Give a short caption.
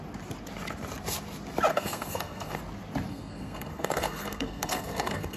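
Small cardboard product box being opened and handled by hand: irregular clicks, taps and faint crinkling of card flaps and paper packaging.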